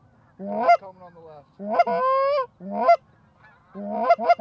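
Loud Canada goose honking: several drawn-out honks, each breaking sharply upward in pitch, then a fast run of short clucking honks about four a second near the end.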